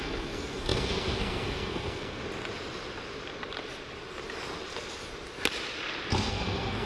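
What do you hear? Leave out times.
Ice hockey play on indoor rink ice: skate blades scraping and carving the ice.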